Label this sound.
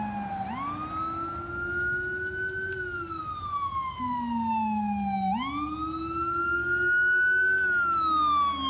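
siren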